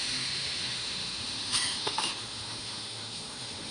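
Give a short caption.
Eggs beaten fast in a stainless steel cup, a rapid, even clinking of the utensil against the metal.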